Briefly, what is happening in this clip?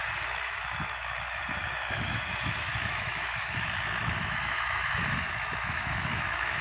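Tractor engine running steadily in the distance, with wind gusting on the microphone.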